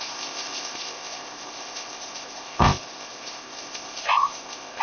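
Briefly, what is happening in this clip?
Shower water running with a steady hiss.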